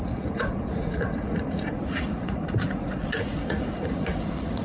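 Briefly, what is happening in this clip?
Screwdriver turning screws out of the finned metal cylinder-head cover of a small portable air compressor: scattered, irregular light clicks and ticks of metal on metal.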